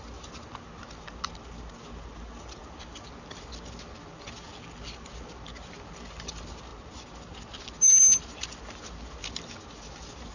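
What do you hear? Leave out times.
Light rustling and faint taps of folded origami paper being handled on a tabletop, over a steady low hum.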